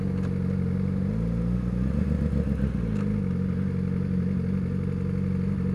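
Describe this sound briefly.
2012 Yamaha R6's inline-four engine running steadily at low revs.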